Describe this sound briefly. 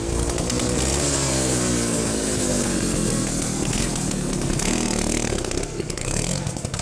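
Beta trials motorcycle engine running and being blipped, its revs rising and falling repeatedly as the bike works through the section.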